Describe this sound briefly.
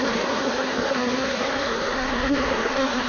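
Honey bees of an opened hive colony humming steadily, a continuous drone at an even pitch.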